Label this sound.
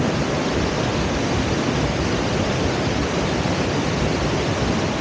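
waterfall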